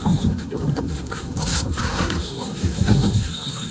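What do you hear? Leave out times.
Irregular thumps and knocks of someone moving about on a small fibreglass boat.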